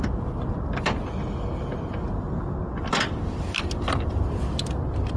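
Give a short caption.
Scattered sharp clicks and taps of a socket wrench and the plastic headlight assembly as it is seated and bolted in.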